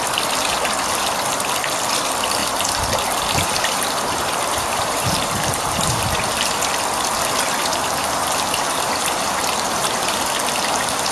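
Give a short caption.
Steady running, trickling water of a garden pond.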